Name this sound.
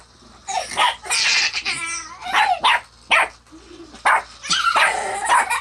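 dog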